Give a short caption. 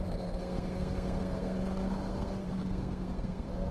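Suzuki GSX-R 1000 inline-four engine running at highway cruising speed.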